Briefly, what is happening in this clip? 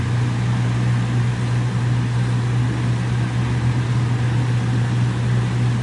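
Steady low machine hum at an even level.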